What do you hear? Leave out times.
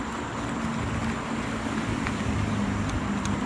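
Dualtron Ultra electric scooter ridden over a rough dirt trail.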